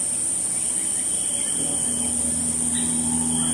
Recorded at sundown from the balcony of a ranch home in Ledbetter, TX. Recorded with a Marantz PMD661 and a stereo pair of DPA 4060's.